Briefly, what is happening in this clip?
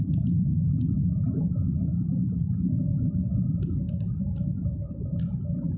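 Steady low rumble of a car's engine and tyres on the road, heard from inside the cabin, with a few faint scattered ticks.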